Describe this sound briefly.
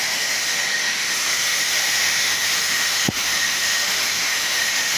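Sawmill band saw running and cutting lengthwise through a log, a steady hissing whine that holds even throughout.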